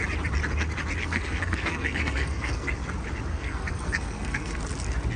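A crowd of ducks quacking, many short overlapping quacks with no set rhythm, over a steady low background rumble.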